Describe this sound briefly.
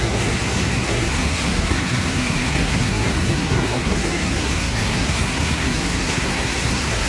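Steady rushing hiss of water jets spraying up from a ground-level fountain.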